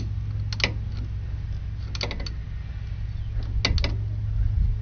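Ratchet and 10 mm socket clicking in a few short bursts while the two drive-sprocket bolts on a 150cc pit-bike engine are tightened down, over a steady low hum.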